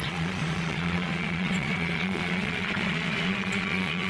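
Steady drone of highway traffic, with a low wavering engine hum running through it.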